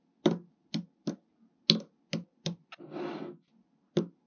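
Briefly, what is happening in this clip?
Small magnetic balls clicking sharply as they snap against one another, in irregular single clicks.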